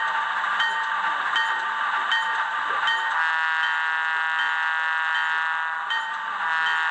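The onboard sound system of a Bachmann S2 diesel switcher model, played through its small speaker while the locomotive stands still: a steady hissing diesel idle with a soft tick a little more than once a second. About halfway through, a buzzy horn blows once for a few seconds, stops briefly, then sounds again.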